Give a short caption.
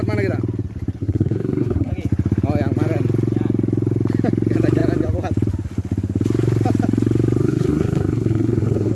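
Motorcycle engine running steadily while riding over a rough, muddy dirt road.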